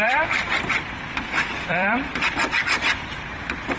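A car's painted bonnet being scratched with a small sharp object held in the hand, a series of short scraping strokes that come thickest in the second half, with brief male voices in between.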